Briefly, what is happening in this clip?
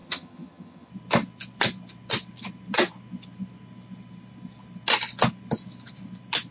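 Trading cards being handled on a table: about a dozen sharp clicks and snaps at irregular intervals, some in quick pairs, with short pauses between groups.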